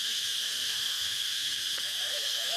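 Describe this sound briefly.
Steady high-pitched drone of an insect chorus.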